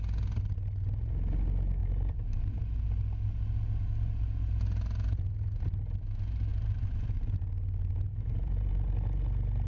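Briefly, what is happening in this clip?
Go-kart engine running, picked up by a camera mounted on the kart as a loud, steady low rumble.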